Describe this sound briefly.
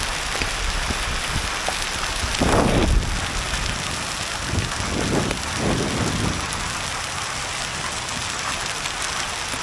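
Hail and heavy rain pelting a wet asphalt road, a dense, steady hiss of countless small impacts.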